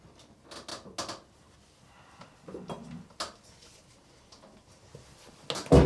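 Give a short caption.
Bathroom mirror cabinet being opened and toiletries on its shelves handled: a few scattered clicks and knocks.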